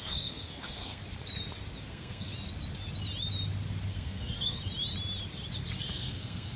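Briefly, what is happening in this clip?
A small flock of Eurasian siskins twittering, many short wavy chirps and trills over a low steady rumble.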